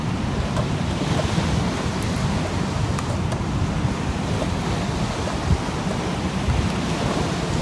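Steady wind buffeting the microphone outdoors, a low rumbling hiss, with a few faint ticks.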